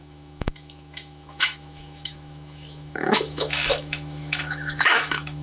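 Small terrier growling in short bursts from about two and a half seconds in while it holds a raw bone, guarding it; before that only a couple of faint clicks and scrapes from the gnawing.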